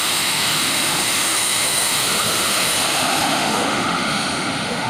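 Four JetCat model jet turbines of a large RC Airbus A340 model on the takeoff roll: a loud, steady rush with a high whine that dips slightly in pitch. The sound eases a little near the end as the model moves away.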